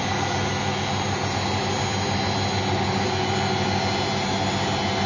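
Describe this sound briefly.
Bosch Maxx 7 VarioPerfect front-loading washing machine spinning its empty drum at high speed during a drum-cleaning cycle: a steady motor hum and whine with a rushing noise, the higher whine slowly rising in pitch.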